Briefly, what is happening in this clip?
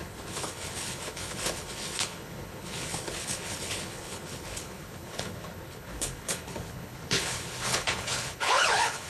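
Clothing rustling and a zipper as someone gets dressed.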